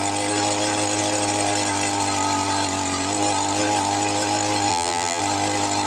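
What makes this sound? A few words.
earth auger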